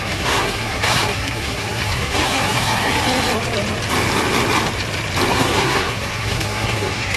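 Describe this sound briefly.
Motor-driven buffing wheel running steadily with a constant low hum, its spinning disc rubbing against a turned wooden mortar as it is polished.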